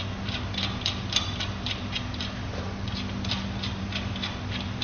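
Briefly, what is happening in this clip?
Steel hex bolts being threaded by hand into a Griswold centrifugal pump's power frame: a run of light, irregular metallic clicks.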